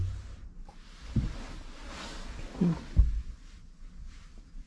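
Rustling and a few soft low thumps as a hand strokes a cat's head and fur, with the loudest thump a little over two and a half seconds in.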